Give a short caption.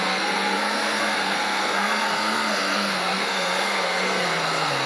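International 1066 pro stock pulling tractor's turbocharged diesel engine running flat out under load as it drags the weight-transfer sled. The pitch wavers slightly.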